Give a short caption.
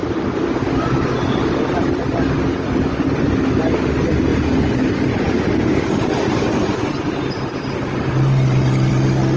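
Inside a moving city bus: steady engine and road noise as it drives.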